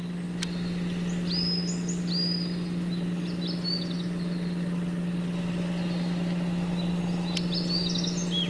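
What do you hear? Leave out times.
Steady low drone of a passing cargo ship's engine.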